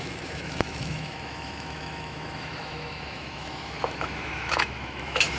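Steady low outdoor rumble, with one sharp click about half a second in and a few light clicks later on as the pull-tab lid of a metal food can is worked open.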